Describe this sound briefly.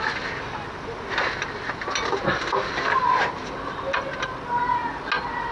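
Irregular metallic clicks and clinks of a spanner working the carburettor mounting bolts on a Morris Minor engine.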